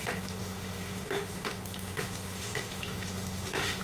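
Breaded potato croquettes deep-frying in a stockpot of oil at 170 °C: a steady bubbling hiss with a few sharp clicks scattered through it, over a low steady hum.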